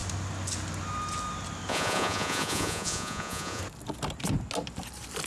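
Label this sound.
key in lock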